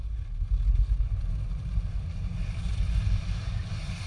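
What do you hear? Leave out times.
A snowboard sliding and carving over snow, its scraping hiss swelling and fading with each turn, over a steady rumble of wind buffeting the camera microphone. A few sharp knocks come through.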